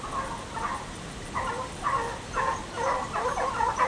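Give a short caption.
Hunting hounds baying.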